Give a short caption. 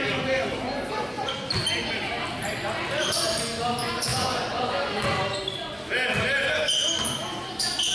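Basketball bouncing repeatedly on a hardwood gym floor, with short sneaker squeaks and indistinct players' shouts echoing in a large hall.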